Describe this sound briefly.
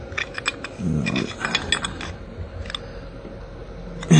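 Irregular light metallic clicks and taps of a tool working against a motorcycle's rear brake caliper as its pistons are levered back into their bores.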